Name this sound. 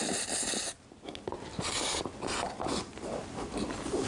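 eating noodles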